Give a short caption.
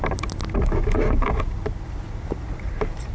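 Knocks, clicks and rustling of a model plane's onboard camera being handled and carried, over a low rumble of wind on the microphone.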